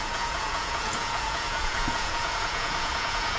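Steady hiss with a low hum underneath and a faint steady tone, with a brief louder bump about one and a half seconds in.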